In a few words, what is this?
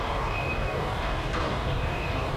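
reversing alarm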